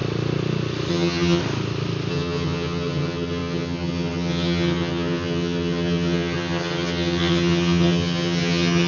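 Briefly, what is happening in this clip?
Yamaha NMAX 155 scooter's single-cylinder engine running steadily while riding in traffic, heard from the rider's helmet, with a few brief swells of rushing noise.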